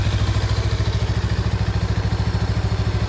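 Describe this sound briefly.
Honda CMX500 Rebel S's parallel-twin engine idling steadily.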